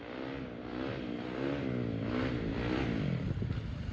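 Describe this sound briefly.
Four-stroke dirt bike ridden hard, its engine revving up and down again and again, getting louder as it comes closer.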